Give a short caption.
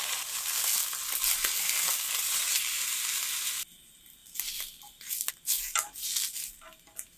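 Sliced ham sizzling in a nonstick frying pan over medium heat, a steady dense hiss.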